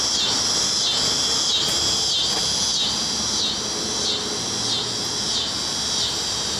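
Chorus of insects singing high-pitched, pulsing in a steady rhythm about one and a half times a second, fading slightly toward the end.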